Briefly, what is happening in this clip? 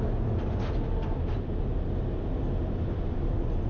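Vintage electric tram running, heard from inside the driver's cab: a steady low rumble of wheels on rail and motor, with scattered clicks and knocks throughout.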